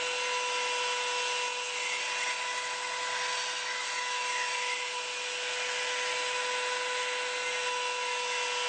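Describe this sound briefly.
Electric belt sander running with a steady whine while its abrasive belt grinds the steel edge of a scythe blade, giving a continuous hiss.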